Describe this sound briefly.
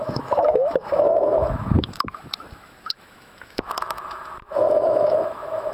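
Scuba diver's regulator breathing heard underwater.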